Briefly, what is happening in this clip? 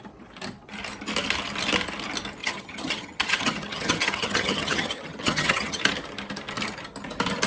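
Marbles rolling and clattering through the plastic tracks and spiral funnels of a block-built marble run, a dense rattle of small clicks.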